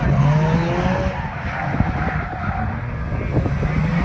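Car engine revving hard in repeated rising pulls as the car drifts, with tyres skidding on the tarmac. Wind buffets the microphone throughout.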